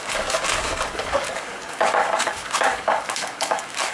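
Irregular crisp clicks and scratches of a knife cutting into a Cymbidium orchid's pseudobulb, with the plant being handled. A louder cluster of scratches comes about two seconds in.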